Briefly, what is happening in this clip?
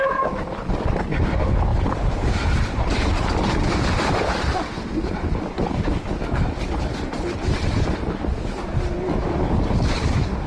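Specialized Turbo Levo electric mountain bike ridden down a wet, muddy forest trail: the rumble of tyres on mud and roots and the bike rattling over bumps, with wind buffeting the camera microphone.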